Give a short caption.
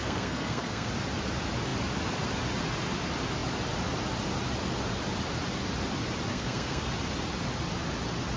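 Steady rush of water from an indoor waterfall, a dense even hiss.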